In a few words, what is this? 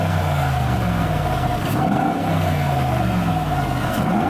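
car exhaust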